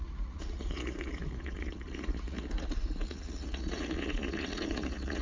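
A drink being loudly slurped, with a gurgling sound that starts about half a second in and keeps on at an even level.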